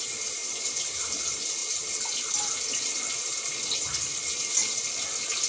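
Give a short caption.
Tap water running steadily into a steel bowl while raw chicken pieces are washed by hand.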